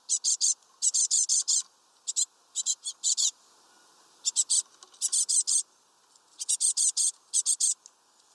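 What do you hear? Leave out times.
Great tit fledglings begging.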